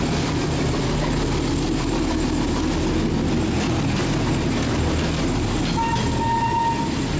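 A D12E diesel locomotive and its passenger coaches passing a few metres away on street-running track, a loud, steady rumble and rattle of engine and wheels. A steady horn tone sounds for about a second, about six seconds in.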